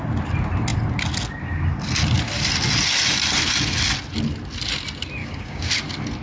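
Dry date-palm fruit strands and fronds rustling and crackling as dates are picked from the cut bunches. The crackling is loudest about two to four seconds in.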